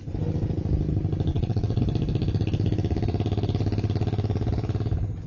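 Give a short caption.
Small motorcycle engine running close by with a rapid, even putter.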